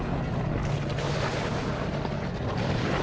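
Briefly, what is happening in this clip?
Volcon Grunt electric off-road motorbike riding a dirt trail. Its motor whine rises and falls with speed over the rush of tyres on dirt and wind on the microphone.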